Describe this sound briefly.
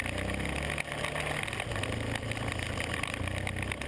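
ATV engine running on a dirt trail, its note stepping up and down again and again as the throttle and gears change, over a steady rush of wind and tyres on gravel.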